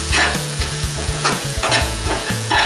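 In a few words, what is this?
stirring spatula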